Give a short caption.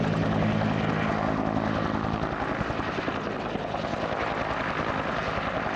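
Bell UH-1H Huey helicopter in flight: the steady, loud turbine run under the rhythmic beat of its two-bladed main rotor.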